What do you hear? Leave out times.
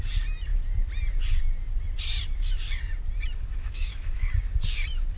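Many birds calling at once, with overlapping harsh calls and chirps.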